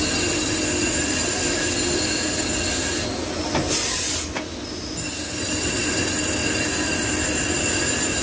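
CNC lathe's OD grooving tool cutting a helical groove in a rotating metal shaft, giving a steady high-pitched squeal of several tones over the hum of the machine. The squeal breaks off about three and a half seconds in, where a short rush of noise comes, then resumes, and another rush of noise comes just before the end.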